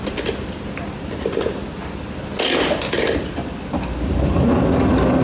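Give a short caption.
Stand mixer.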